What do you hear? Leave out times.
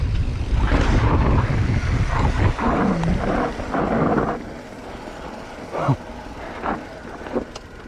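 Mountain bike riding fast down a dirt singletrack. Wind buffets the microphone, the tyres run on dirt, and the bike rattles and knocks over the bumps.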